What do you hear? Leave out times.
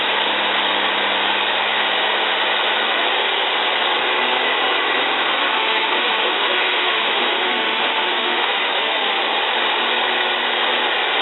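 CMI Hurricane C250 tracked forestry mulcher running flat out, its diesel engine and spinning mulching head grinding brush and small trees into chips. A loud, steady grinding drone whose pitch sags briefly a few times as the head takes load.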